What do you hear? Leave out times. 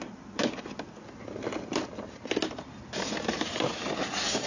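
Packing tape on a cardboard toy box slit with a hobby blade, giving a few sharp clicks.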